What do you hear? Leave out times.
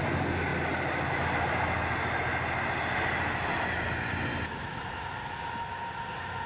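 Diesel train passing on the line.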